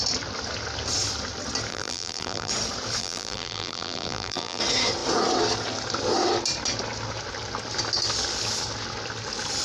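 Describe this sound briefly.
Steel spoon scraping and knocking against the inside of a steel pot in irregular strokes while stirring roasted sesame seeds into thick jaggery syrup.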